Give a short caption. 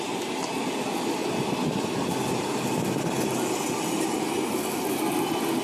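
Electric street tram rolling past close by on its rails.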